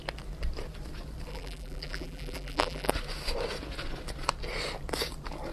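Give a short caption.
A person eating seafood close to the microphone: biting, crunching and chewing, with irregular sharp cracks and clicks.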